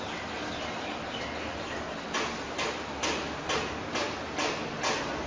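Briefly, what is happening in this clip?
A cockatoo's beak clicking against a wooden spoon as it picks seed from it.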